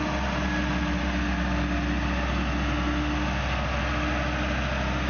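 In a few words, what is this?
truck engine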